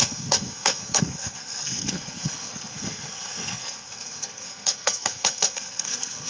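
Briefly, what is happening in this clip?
Wooden bee package being shaken over an open hive to dump the bees onto the frames.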